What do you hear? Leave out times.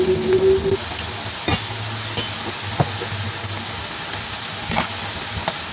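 Chopped ginger frying in oil in a nonstick pan, a steady sizzle.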